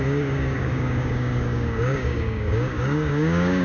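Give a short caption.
Snowmobile engine running under way.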